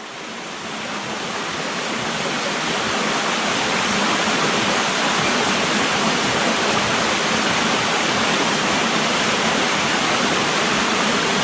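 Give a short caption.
Shallow mountain stream running over rocks: a steady rush of water.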